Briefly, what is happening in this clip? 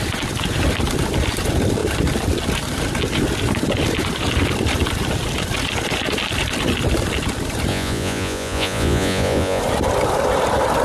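Wind buffeting the microphone.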